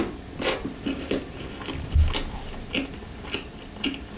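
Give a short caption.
Eating: bites into a whipped-cream-topped croissant and chewing, with many short irregular mouth clicks and smacks.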